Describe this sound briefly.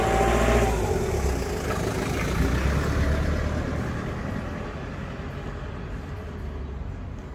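Street traffic: a motor vehicle passing.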